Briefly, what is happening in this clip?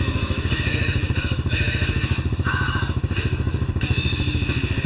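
ATV engines idling steadily, heard close up from the seat of one of the machines.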